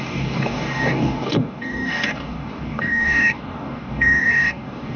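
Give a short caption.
Two sharp knocks.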